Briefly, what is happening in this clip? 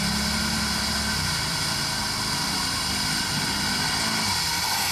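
ATV engine revving up and down again and again.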